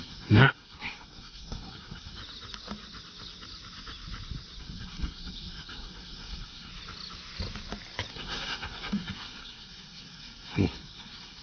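Golden retriever panting steadily as it lies on grass and is stroked.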